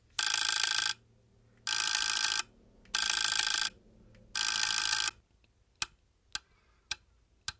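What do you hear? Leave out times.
Benchmark LA4 preamplifier's volume-control relays switching as the knob is turned: a few single clicks.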